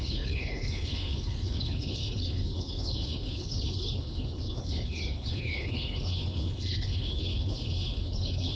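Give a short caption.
Many small birds chirping and twittering in a busy morning chorus, over a steady low city rumble.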